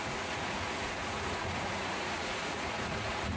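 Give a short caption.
Fountain jets splashing into a pool.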